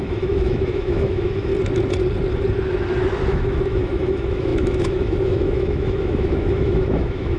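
Wind buffeting the microphone over steady road noise, with a constant low hum.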